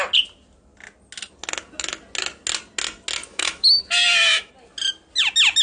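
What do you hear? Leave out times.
Javan myna (jalak kebo) singing.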